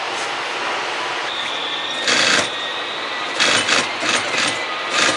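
Sewing machine stitching upholstery fabric in four short bursts, starting and stopping, over a steady background hiss.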